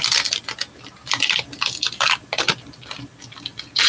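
Foil wrapper of a hockey card pack crinkling in the hands in short, scattered crackles, then tearing open with a louder run of crackles near the end.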